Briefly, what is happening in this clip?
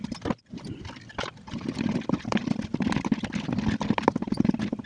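Egg yolks being mixed into whipped egg whites in a stainless steel bowl.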